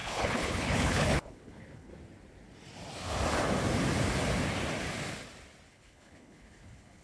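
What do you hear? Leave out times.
Sea waves breaking on a sandy beach.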